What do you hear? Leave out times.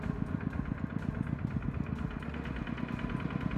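Single-cylinder diesel engine of a two-wheel walking tractor chugging with a fast, even knock as it hauls a trailer through deep mud.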